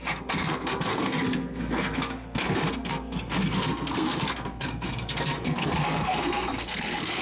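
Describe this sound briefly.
Diesel engine of a Komatsu PC75UU mini excavator running, heard close to its rear engine cover.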